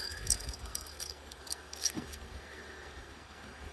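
Small metal items jingling and clinking as they are handled, mostly in the first second, with a few lighter clinks after.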